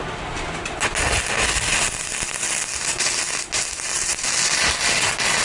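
Stick (arc) welding on mild-steel ribbed rod: the electrode's arc strikes about a second in, then crackles and sizzles steadily as the bead is run.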